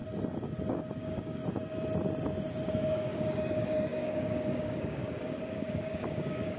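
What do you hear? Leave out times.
PKP Intercity electric multiple-unit train pulling away from the platform: a steady whine over the rumble and clatter of the passing carriages.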